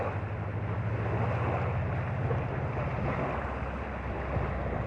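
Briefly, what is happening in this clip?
Small lake waves lapping and splashing at the shore in irregular surges, with wind rumbling on the microphone.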